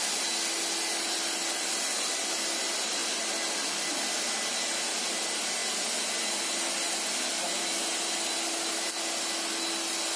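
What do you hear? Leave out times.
Walk-behind auto scrubber dryer running while it scrubs and squeegees a hard floor. Its suction motor gives a loud, steady rush of air over an even hum and a faint high whine.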